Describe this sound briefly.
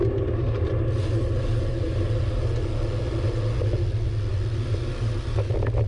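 Steady low rumble of wind and road noise from a road bicycle being ridden, picked up by a handlebar-mounted camera, with faint scattered ticks and rattles.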